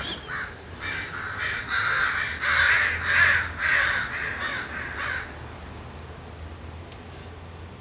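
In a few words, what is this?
crow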